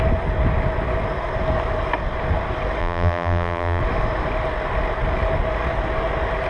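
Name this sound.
bicycle ride noise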